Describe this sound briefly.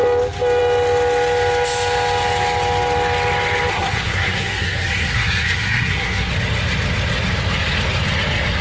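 Amtrak GE P42DC diesel locomotive's air horn, blown as a long, drawn-out horn show.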